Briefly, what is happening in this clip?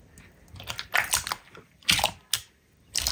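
Slime being squeezed, poked and pulled by hand close to the microphone: an irregular run of short crackles, pops and squishes.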